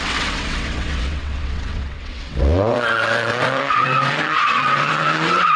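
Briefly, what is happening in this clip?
Mazda Miata's 1.8-litre four-cylinder through a Yonaka catback exhaust, revving hard while the rear tyres skid and squeal.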